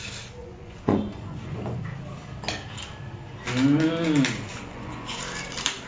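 Mukbang eating sounds: a ceramic bowl knocks down onto a wooden table about a second in, then chewing and mouth noises. Around four seconds a closed-mouth 'mmm' rises and falls in pitch, and near the end there is crisp crunching of pork rinds.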